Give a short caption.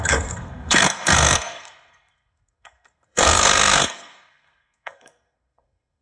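A power drill boring holes through the rusty steel frame rail of a Toyota Land Cruiser FJ60, running in short loud bursts.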